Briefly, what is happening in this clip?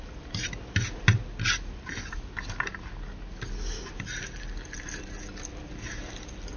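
Close-up chewing and lip smacking of a mouthful of chickpea curry and rice, faint.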